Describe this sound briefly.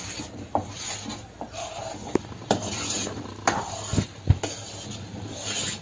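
Steel spoon scraping and stirring along the bottom of a stainless-steel pan of melted buffalo-milk cream being cooked down into ghee, with irregular rasping scrapes and a few light metal clicks. The cream is stirred continuously on a low flame so that it does not catch on the bottom.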